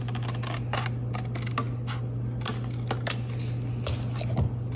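Scissors snipping through a cardstock template, a quick irregular run of crisp cuts, over a steady low hum. Two louder knocks come near the end, as the cut-out template is handled.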